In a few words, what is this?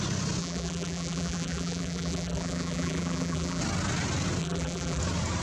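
engine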